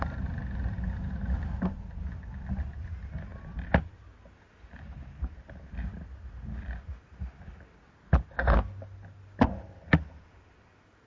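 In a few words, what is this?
bicycle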